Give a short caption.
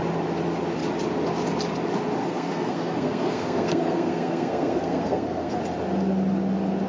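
Tokyo Metro 06 series electric train heard from inside the car: a steady hum while it stands at the platform.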